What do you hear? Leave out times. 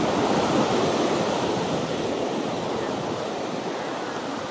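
Ocean surf washing onto a beach.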